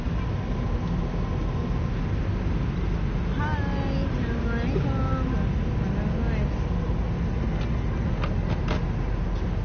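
Steady low rumble of car engine and road noise heard from inside the cabin.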